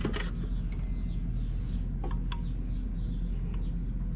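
Light metallic clinks and taps of copper refrigerant pipes being handled on an air-conditioner compressor. A few scattered strikes ring briefly, over a steady low hum.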